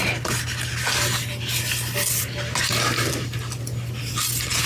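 Paper pages of a sticker book being flipped and handled, rustling, with a louder rustle at the start and a few light clicks.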